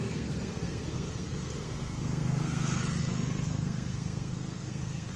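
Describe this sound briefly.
Engine noise of passing motor vehicles over a steady rumble, swelling and fading several times.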